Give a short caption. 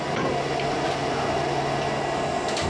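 Buttons being pressed on a 40 A solar charge controller: a few sharp clicks and taps.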